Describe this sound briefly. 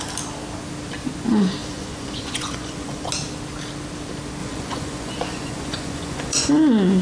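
Close-up chewing of a mouthful of tteokbokki (spicy rice cakes), with light clicks of metal chopsticks against the glass bowl.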